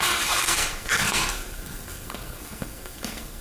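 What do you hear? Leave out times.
A knife cutting and scraping open the packaging of a small box of firecrackers: a handful of short, sharp scrapes and clicks with quieter rustling between them.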